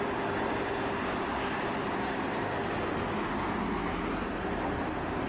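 Street traffic: a minibus drives past along a town road with a car passing close by, a steady rush of engine and tyre noise with a faint constant hum.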